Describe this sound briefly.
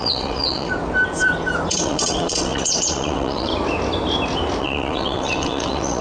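Nightingale singing: loud phrases of rapid repeated notes and clear whistles, separated by pauses filled with quieter scattered notes.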